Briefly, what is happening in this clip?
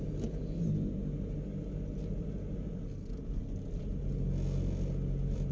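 Car engine and road noise heard from inside the cabin while driving: a steady low rumble whose engine pitch shifts a few times as the car changes speed.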